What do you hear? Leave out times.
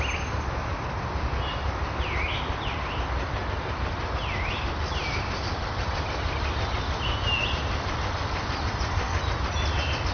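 Small steam tank locomotive coming closer along the line, heard as a steady low rumble that slowly grows louder. Birds chirp now and then.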